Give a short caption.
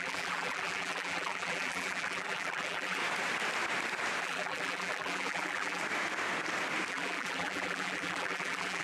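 Audience applauding steadily.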